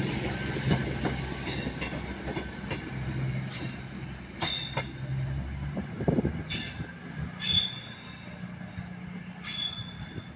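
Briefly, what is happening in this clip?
Avanti West Coast Class 221 Super Voyager diesel multiple unit pulling away over pointwork: a steady diesel engine drone and rapid wheel clicks over rail joints, fading as the train draws off.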